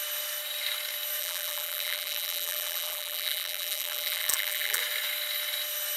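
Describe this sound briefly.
Pillar drill running steadily, its 4.2 mm twist drill boring tapping holes for an M5 thread into a block of aluminium: a constant motor tone with the hiss of the cutting and a few faint ticks.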